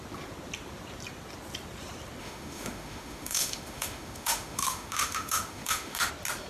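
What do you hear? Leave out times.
Crisp fried panipuri shell crunching.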